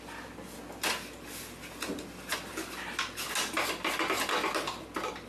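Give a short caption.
Irregular metallic clinks, clicks and knocks from hands working at a snowblower's engine controls, with a faint steady low hum underneath.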